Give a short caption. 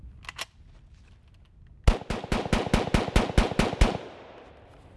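Yugoslavian M59/66 SKS rifle being loaded from a stripper clip, a few sharp metallic clicks.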